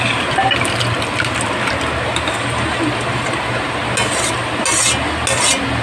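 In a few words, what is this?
spoon and pot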